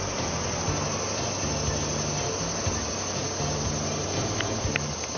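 Steady high-pitched buzz of insects in summer trees, with the low rumble of a C3 Corvette's V8 underneath as the car rolls slowly away at low revs.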